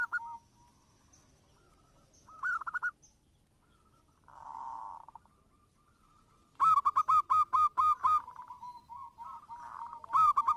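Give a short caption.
Zebra dove (local perkutut) singing.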